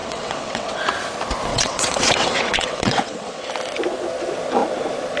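Handling noise of wires and plastic connector plugs being moved and plugged into an RC car's charging lead: scattered light clicks and knocks, the sharpest about two and three seconds in, over a faint steady hum.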